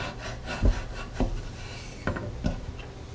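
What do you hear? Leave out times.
Chef's knife slicing through firm peeled butternut squash, with a few scraping strokes and about six irregular knocks of the blade and squash on a wooden cutting board.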